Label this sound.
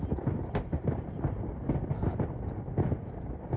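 fireworks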